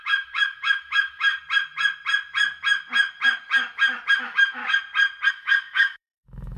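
Javan hawk-eagle calling a long, even series of shrill piping notes, about three to four a second, which stops near the end. Right after, a loud, deep animal call begins and swells.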